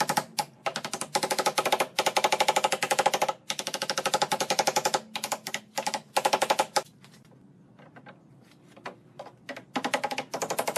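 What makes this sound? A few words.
clicks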